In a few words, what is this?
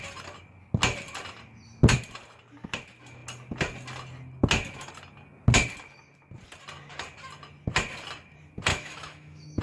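trampoline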